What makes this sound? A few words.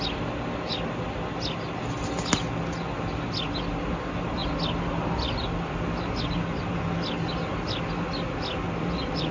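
parakeet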